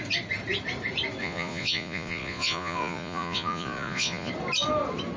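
Caged cucak kombo calling: a quick run of short chirps, broken by sharp, loud whistled notes that come louder and closer together near the end.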